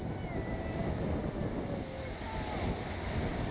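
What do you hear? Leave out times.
Wind buffeting the microphone of a camera on a bass boat under way, with water rushing and splashing along the hull.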